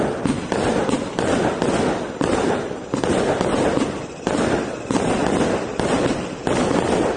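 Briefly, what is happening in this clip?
A 200-shot compound firework cake with 20 mm tubes firing in quick succession.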